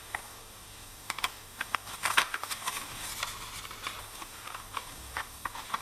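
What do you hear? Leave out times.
Small clicks and taps of an M3 screw and nut being turned with a screwdriver through a vacuum-formed plastic case and acrylic grille panel, with the plastic case being handled. The clicks come in clusters.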